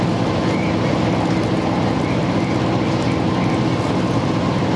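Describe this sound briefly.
Inside a KiHa 110 series diesel railcar running at speed: steady engine drone and wheel-on-rail rumble.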